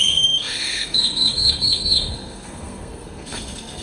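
A bird calling close by: one loud rising whistle, then a quick run of about six short repeated chirping notes.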